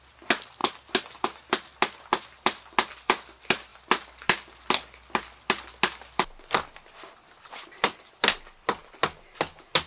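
Small stainless-steel multitool hatchet chopping at a thin tree branch: a fast series of sharp chops, about three a second, with a brief pause about seven and a half seconds in.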